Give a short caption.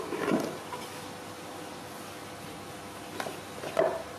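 Hollow wooden knocks as a baby monkey clambers over a low wooden board and the board bumps against the concrete floor.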